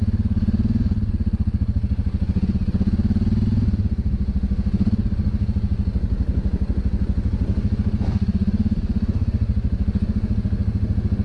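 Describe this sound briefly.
ATV engine running steadily while the quad is ridden along.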